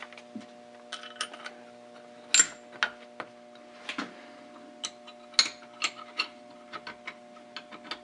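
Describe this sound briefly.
Steel parts of a dividing-head tailstock being handled and fitted together: irregular metallic clicks, clinks and light knocks, some louder than others. A steady low hum runs underneath.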